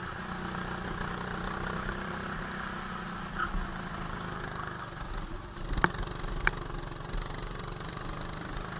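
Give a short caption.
Go-kart engine running at speed through a lap, recorded on board, its pitch rising and falling several times with the throttle, over a steady low rumble.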